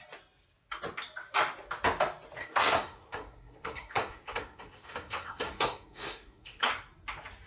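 Irregular knocks and clatter of plastic refrigerator drawers and containers being pulled out and handled: a string of short, sharp knocks, the loudest about three seconds in.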